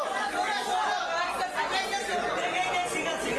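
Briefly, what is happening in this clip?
Many people talking and calling out at once, a dense, overlapping chatter in a large hall, with a few sharp clicks heard over it.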